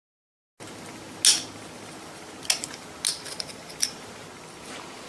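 A few sharp metallic clicks as the transmission's front servo piston and its sealing rings are handled and fitted. The loudest click comes about a second in, and three lighter ones follow over the next few seconds, after a second of silence.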